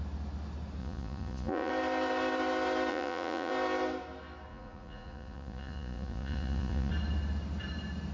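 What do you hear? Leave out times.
Norfolk Southern ES44AC diesel locomotive sounding its multi-chime air horn in the grade-crossing pattern: long, long, short, long.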